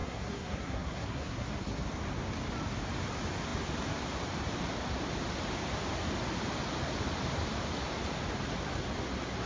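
Sea waves washing against the seafront, a steady rushing noise without breaks, with some wind mixed in.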